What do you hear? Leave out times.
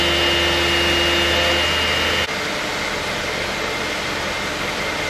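Steady engine noise of fire-service vehicles idling.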